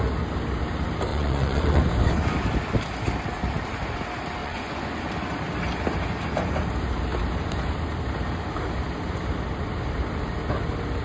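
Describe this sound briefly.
Cat high-reach demolition excavator's diesel engine running steadily under hydraulic load as its demolition jaws crush concrete and window framing. Scattered cracks and clatters of breaking material.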